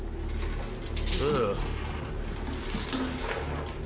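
Film soundtrack: handcuff chains rattling and clinking as cuffed hands shift on a table, over a low steady drone. A short wavering pitched sound about one and a half seconds in is the loudest moment.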